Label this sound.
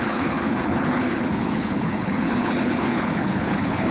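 garbage truck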